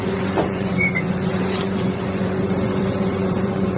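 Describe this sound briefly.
Giken SA100 silent piler at work: its hydraulic power unit runs with a steady hum.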